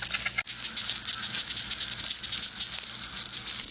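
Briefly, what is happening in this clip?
Ants heard through a high-sensitivity microphone, amplified: a dense, fast crackle of tiny clicks and scratches over a steady low hum.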